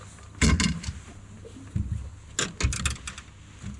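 Sharp knocks and light metallic rattles of fishing gear being handled on a boat deck, as a just-landed bream is worked out of the landing net. The loudest knock comes about half a second in, with a few more knocks and thuds one and a half to two and a half seconds in.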